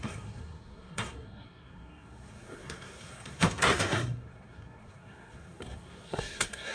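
Tools being handled while a pair of snips is fetched: scattered knocks and clicks, with a noisy rattle lasting under a second about halfway through as the loudest sound.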